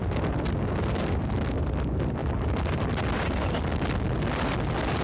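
Strong wind buffeting the microphone, a loud, continuous rumble.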